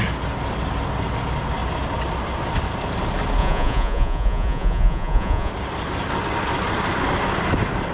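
Diesel engine of a 2000 Freightliner FLD semi truck running at low speed, with a deeper, louder rumble for about two seconds around the middle.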